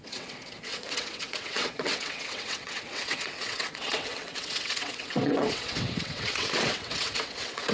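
Plastic bubble mailer crinkling and crackling as it is slit open with a folding knife and pressed flat by hand, with a few louder crunches in the second half.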